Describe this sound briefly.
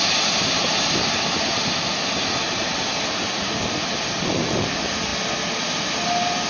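Airbus A350-1000's Rolls-Royce Trent XWB turbofans at low, taxiing power: a steady jet whine and rush as the airliner rolls and turns on the runway.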